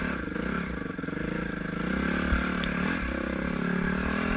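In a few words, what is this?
dirt bike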